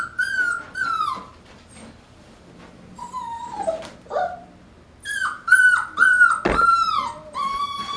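Goldendoodle puppy whining in high cries that slide down in pitch at the end: three in quick succession, a few fainter ones, then a run of about six. There is a sharp knock about six and a half seconds in. The whines are a puppy's stress and frustration at being shut in a box.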